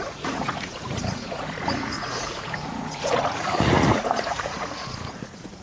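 Cape buffalo in a muddy lagoon: wet squelching and sloshing of mud and water, loudest about three and a half seconds in as it lifts its head.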